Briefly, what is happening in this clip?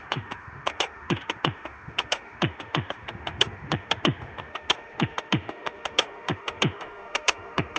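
Beatboxing.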